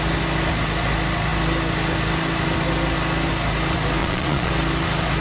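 A small petrol engine of the rescue crew's equipment runs steadily at a constant speed.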